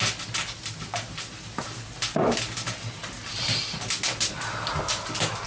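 Wooden spoon beating thick cake batter in a glazed earthenware bowl: irregular knocks and clicks of the spoon against the bowl, with one loud knock a little under halfway through.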